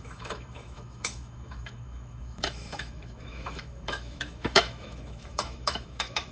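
Scattered light clicks and taps as a motorcycle throttle cable is handled and bent into place against the bike's metal frame, irregularly spaced, the sharpest about four and a half seconds in, over a low steady hum.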